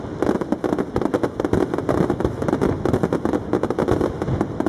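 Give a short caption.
Aerial fireworks display, a castillo barrage, firing without let-up: a dense, rapid run of overlapping bangs and cracks from shells bursting.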